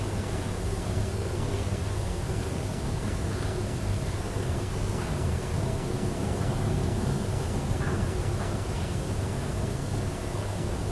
stormy christmas night, metal batten of a roller blind knocking against the wall, someone moaning, rain drops and a creaky door
the city, the country & me: december 26, 2009
Berlin, Germany, 26 December 2009